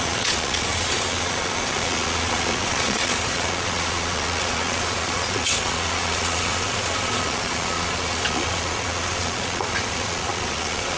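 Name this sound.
ambient hum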